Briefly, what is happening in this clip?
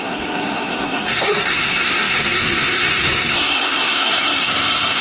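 Electric mixer grinders running at full speed, blending chocolate and milk for a milkshake, with a steady high whir.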